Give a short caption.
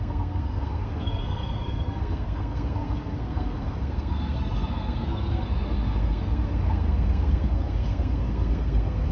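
Heavy traffic in a congested street. A large vehicle's engine runs close by with a deep rumble for the first two-thirds.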